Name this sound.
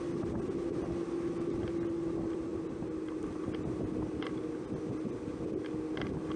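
vehicle engine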